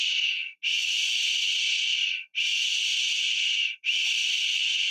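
A long shushing 'shh' hiss, repeated several times, each about a second and a half, with brief breaks between: the 'deep shh' of a thick shell, modelling the 'sh' sound.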